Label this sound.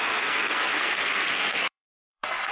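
stream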